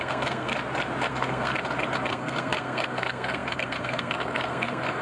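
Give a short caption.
A vehicle engine running steadily under a rapid, even clatter of a harness-racing trotter's hooves striking the tarmac as it pulls a sulky at speed.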